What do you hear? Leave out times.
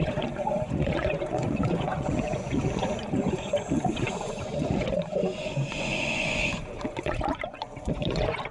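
Scuba regulator breathing recorded underwater: irregular bubbling and gurgling of exhaled air, over a low rumble and a steady hum.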